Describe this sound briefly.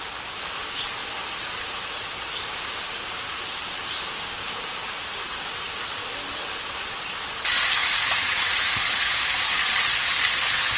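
Steady rush of water from a small rocky waterfall splashing into a pool.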